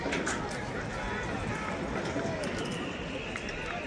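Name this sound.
clicks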